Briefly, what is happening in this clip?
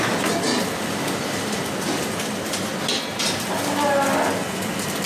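Steady hiss of rice frying in a steel wok over a commercial gas wok burner, broken by a few sharp clinks of a steel ladle against the wok.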